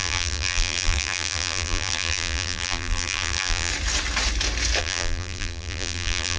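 Clear plastic bubble wrap crinkling and rustling in irregular crackles as it is pulled open by hand to free a glass piece.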